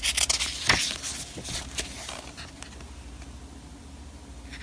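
Paper pages of a paperback picture book being handled and turned: a few short rustles and a sharper tick in the first couple of seconds, then only a faint low hum.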